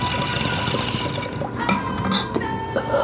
"The Mothership" 951 15th Street, Boulder, CO - Anthem Dab
Listening to the national anthem while smoking hash oil.